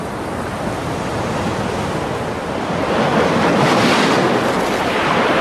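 Ocean surf washing on the shore, a wave swelling to its loudest about three and a half seconds in, then easing slightly.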